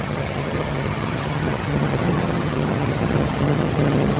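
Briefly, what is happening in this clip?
Steady rain falling through a thunderstorm, with a long low roll of thunder.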